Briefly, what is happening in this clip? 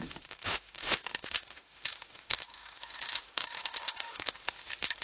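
MIG welder crackling in short, irregular bursts as it tacks and welds 16-gauge exhaust header tubing.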